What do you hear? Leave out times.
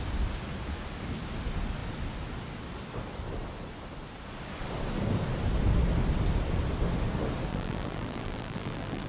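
Heavy rain pouring steadily while thunder rumbles low in several long rolls.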